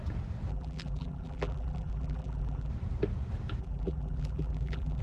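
Pot of hot chicken stock, just off the flame, still bubbling: a steady low rumble with scattered sharp pops and ticks at irregular moments.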